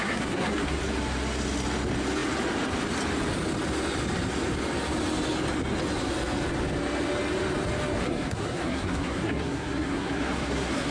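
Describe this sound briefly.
CAT 312C excavator's diesel engine running under load, with a steady whine over the rumble as it works through its loading cycle, swinging and dumping dirt into a steel end-dump trailer.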